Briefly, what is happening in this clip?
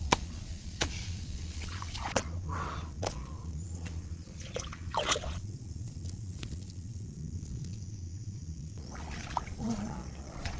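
Shallow muddy stream water sloshing and splashing as a person wades and gropes with her hands in it, with many short splashes and clicks over a steady low rumble.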